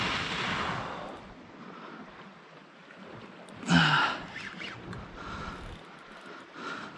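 A man breathing hard from the exertion of fighting a big tuna: a long, loud breathy exhale, then a short voiced gasp about three and a half seconds in.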